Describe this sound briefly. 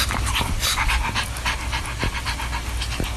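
A pug breathing hard right at the microphone, with many quick short clicks over a low rumble.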